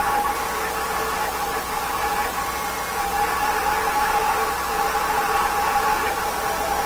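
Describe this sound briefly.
Roland CAMM-1 GS-24 vinyl cutter cutting a design: a faint, steady whine of several tones from its motors as the blade carriage and the material move back and forth, swelling and fading a little.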